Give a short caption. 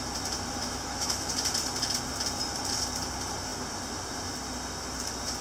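Upper-deck cabin noise of a double-decker bus driving at speed: a steady engine drone and road rumble, with brief rattles coming and going.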